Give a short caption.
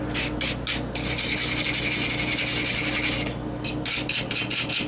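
A stiff cleaning brush scrubbing the internals of a Glock 19X's polymer pistol frame. It makes runs of quick back-and-forth scratchy strokes, stopping briefly a few times.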